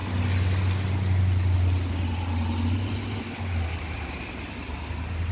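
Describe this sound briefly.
Heavy rain falling steadily.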